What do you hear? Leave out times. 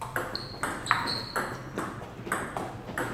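Table tennis rally.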